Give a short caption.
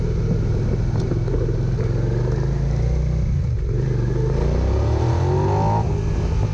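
Suzuki SV650S's 645 cc V-twin engine running steadily under way.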